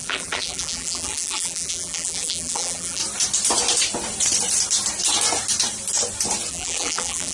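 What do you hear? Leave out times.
Whole garam masala spices (cinnamon, cloves, shahjeera and mace) crackling and popping in hot oil in a kadhai, with an irregular run of sharp pops over a low sizzle. A slotted metal spoon stirs the spices.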